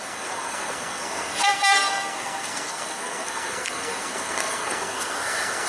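Diesel passenger power set's horn giving a short double toot about one and a half seconds in, over the steady running noise of approaching trains.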